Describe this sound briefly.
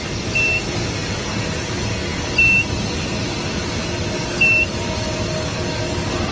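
Portable induction heat-treatment machine beeping.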